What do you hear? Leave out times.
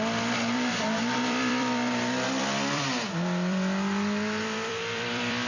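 Racing cars at full throttle on a hillclimb course, one after another, including an air-cooled Porsche 911 and a VW Beetle: each engine revs up, drops in pitch at a gear change and climbs again. The sound breaks off abruptly several times as one car gives way to the next.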